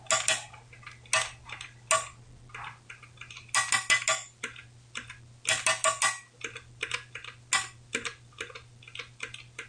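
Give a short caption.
Small relays on a home-built board that replaces the rotary relay in an Icom IC-720A's low-pass filter, clicking faintly as bands are switched. The clicks come singly and in quick runs of three or four, at irregular gaps, with a faint steady hum underneath.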